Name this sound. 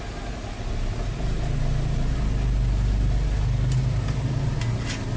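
engine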